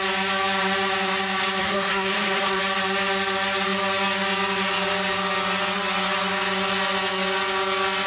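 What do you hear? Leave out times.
DJI Phantom 4 Pro quadcopter's propellers whining steadily as it hovers.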